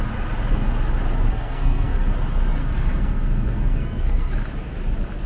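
Steady low rumble of city street traffic heard while walking.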